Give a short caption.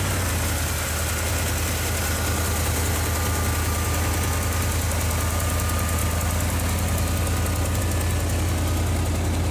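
454 cubic-inch V8 idling steadily.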